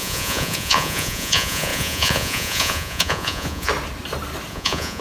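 Bamboo chopsticks stirring chunks of snake meat in an aluminium pot, clicking sharply against the pot about once a second, over a faint sizzle as the meat is lightly stir-fried to firm it up.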